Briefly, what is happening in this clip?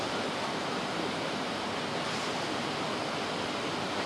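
Steady rushing background noise of an open-air court.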